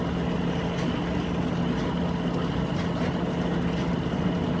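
Pressure-cooker still boiling on a gas burner: a steady low hum with a faint high whine above it, and a few faint ticks.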